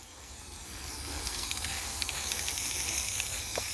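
Aerosol spray-paint can spraying in a steady hiss, building up over the first second and then holding steady, as paint is sprayed onto a carved wooden mushroom.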